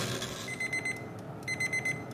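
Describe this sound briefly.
Mistral halogen convection oven being started: knob clicks.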